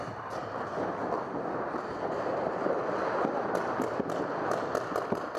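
Paintball markers firing across the arena: a dense crackle of shots and paintballs smacking the inflatable bunkers. In the second half comes a rapid string of close, sharp shots, about five a second.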